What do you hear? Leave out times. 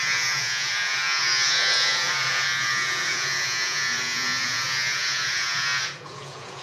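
Electric hair trimmer running steadily while cutting hair.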